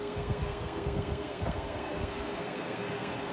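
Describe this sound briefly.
Large-format inkjet printer running as it prints onto reflective sheeting: a steady mechanical hum with a constant low tone.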